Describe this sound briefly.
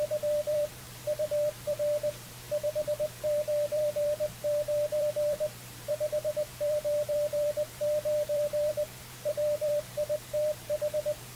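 Morse code (CW) tone from an Icom IC-7300, a single steady tone keyed in dots and dashes, with a low steady hum underneath.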